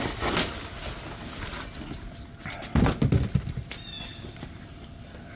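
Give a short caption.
Cardboard box and wrapping being handled as a wrapped part is pulled up out of it: rustling and scraping.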